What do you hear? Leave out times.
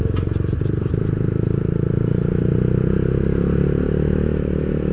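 Yamaha Vixion motorcycle's single-cylinder engine running at low, fairly steady revs in slow traffic.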